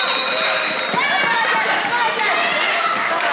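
Children's voices and shouts over a steady clatter of play in a roller hockey game: skate wheels on the hard floor, and a sharp clack of a stick hit just after the start.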